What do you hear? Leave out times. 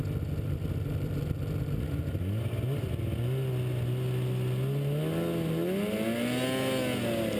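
Snowmobile engine carrying the rider along the trail.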